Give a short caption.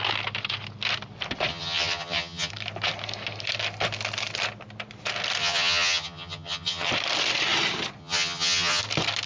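Clear plastic transfer sheet crinkling and crackling in irregular bursts as gloved hands peel it and smooth it onto a plastic disc golf disc, over a steady low hum.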